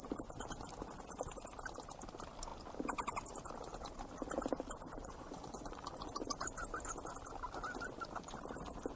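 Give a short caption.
Rats squeaking.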